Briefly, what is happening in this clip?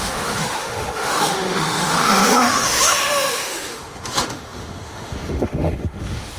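Dirt bike riding around a concrete bowl.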